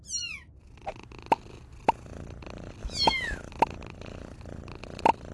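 Two short, high kitten mews, each falling in pitch, about three seconds apart, with several sharp pops scattered between them over a steady low background.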